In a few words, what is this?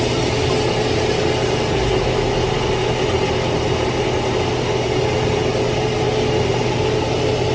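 machine hum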